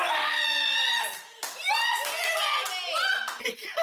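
Several people yelling and cheering together in excited, wordless shouts, breaking out suddenly as a penalty is saved, with a little hand clapping near the end.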